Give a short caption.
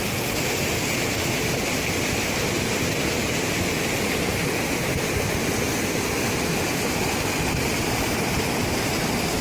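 Small waterfall cascading down a rock face.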